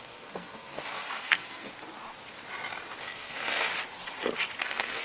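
Rake dragging through freshly mown grass: rustling, scraping strokes with a few light clicks, one longer swish about three seconds in.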